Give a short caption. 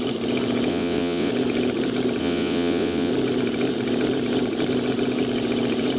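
Miniature scale-model Ford 302 V8 engine running steadily at idle just after being started.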